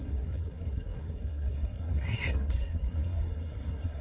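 A steady low rumble, with a brief vocal sound about two and a half seconds in.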